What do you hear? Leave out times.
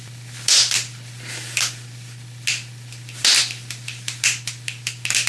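Finger snaps and sharp body-percussion clicks, layered from several overdubbed takes of one performer.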